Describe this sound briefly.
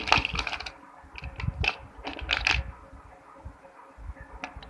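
Wet slate pencils and slate bars clacking against each other and the steel plate as a hand stirs and picks through the pile.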